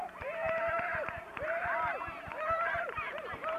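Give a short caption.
A group of children's voices cheering and shouting together to celebrate a win.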